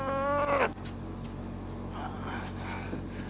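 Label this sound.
human groan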